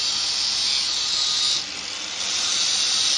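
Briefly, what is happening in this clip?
Metal lathe running as a cutting tool turns the ball end of a tie rod stud, with a steady hum.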